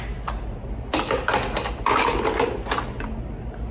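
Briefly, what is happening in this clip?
Toy pots, pans and lids clattering and knocking against each other and against the sides of a clear plastic storage bin as they are packed in, in irregular bursts of clicks and knocks with short pauses between.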